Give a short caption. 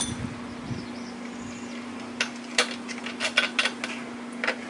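Scattered metal clicks and clinks from a Rockwell jaw stand's steel clamp parts, bolt and nut being handled and worked apart.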